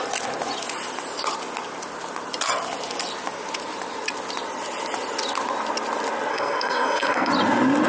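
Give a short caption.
Traxxas Bandit RC car approaching on a high-speed pass.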